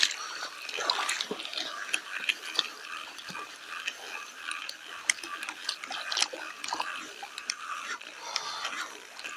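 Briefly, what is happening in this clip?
Spinning reel being cranked to retrieve a jig, a light irregular clicking and ticking over a soft hiss.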